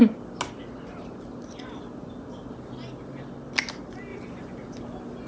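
Four short clicks and taps from handling makeup brushes and products, the loudest near the end.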